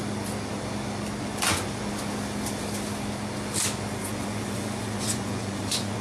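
A steady low hum with a few sharp clicks over it; the two loudest clicks come about two seconds apart.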